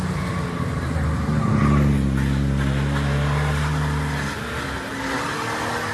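Toyota Supra's straight-six engine as the car drives past and away. The engine note holds steady and loud for a few seconds, then falls away about four seconds in.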